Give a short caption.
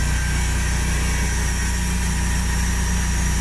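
Large log band sawmill running with a loud, steady machine drone.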